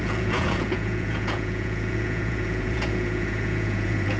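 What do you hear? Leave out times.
Yanmar mini excavator's diesel engine running steadily under hydraulic load as the boom and grapple work, with a steady whine riding over the hum.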